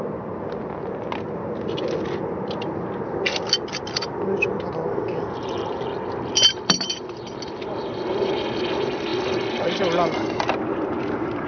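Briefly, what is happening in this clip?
A flameless self-heating pack reacting with water in its container: a steady bubbling hiss that grows gradually louder. Scattered clicks and clatters of a plastic food container being handled run through it.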